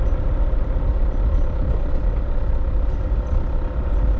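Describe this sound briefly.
1997 Land Rover Defender running and being driven, heard from inside the cab: a steady low engine rumble with a steady whine over it, changing in tone a few times.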